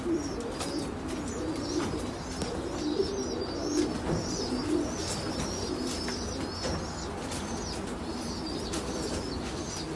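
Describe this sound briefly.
Many pigeons cooing at once in a steady overlapping chorus.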